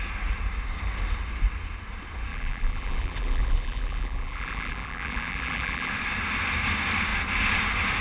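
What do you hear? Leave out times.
Wind buffeting a body-mounted camera's microphone, with the hiss of sliding fast over packed snow.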